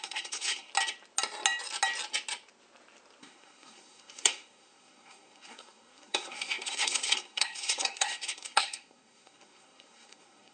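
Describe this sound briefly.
A spoon scraping and clinking around a stainless steel saucepan, stirring cornstarch mixture as it cooks so no clumps form.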